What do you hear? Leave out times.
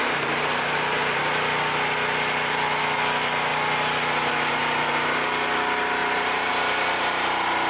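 The 15-horsepower engine of a hydraulic log splitter runs steadily and is noisy.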